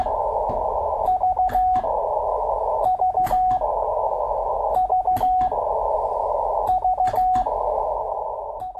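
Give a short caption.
Morse code (CW) heard on a shortwave ham radio receiver through a narrow filter.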